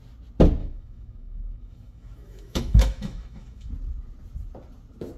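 A few sharp knocks and thumps: one loud one about half a second in, a double knock around two and a half seconds in, then lighter taps near the end.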